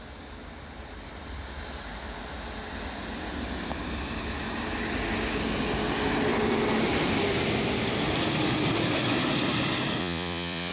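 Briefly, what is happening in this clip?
Railway work train of yellow track maintenance machines, wagons and a red locomotive running through the station.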